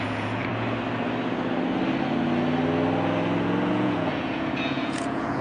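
Union Pacific local freight train rolling away over the rails: a steady rumble with a humming tone that drops in pitch about four seconds in.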